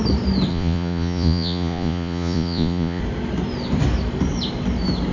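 A small bird chirping over and over, each call a quick note sliding downward, about two a second.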